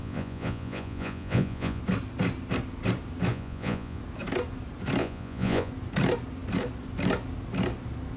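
Electric guitar strings strummed softly with muted, percussive strokes in a steady rhythm of about three strokes a second, a faint note ringing briefly after some of them.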